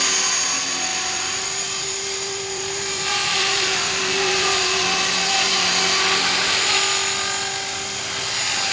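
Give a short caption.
Align T-REX 450SE v2 battery-powered RC helicopter flying and hovering low: a steady high whine from its electric motor and gears over the rushing swish of the main rotor.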